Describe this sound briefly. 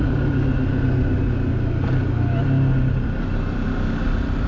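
Moto Morini X-Cape 650's parallel-twin engine running as the motorcycle is ridden at road speed.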